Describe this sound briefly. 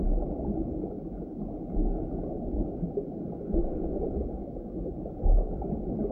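Muffled underwater water noise heard through a GoPro camera's waterproof housing hanging on a fishing line, a dull rumble and sloshing with irregular low knocks.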